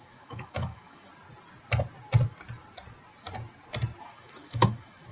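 Computer keyboard being typed on slowly: about eight separate keystrokes, unevenly spaced, with quiet between them.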